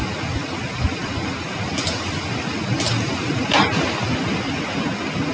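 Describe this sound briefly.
A few isolated computer mouse clicks with quiet room tone between them.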